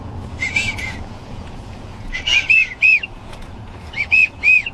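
Wood duck squealing calls: short, high whistled notes that rise and fall, in clusters of two or three, with steady background noise underneath.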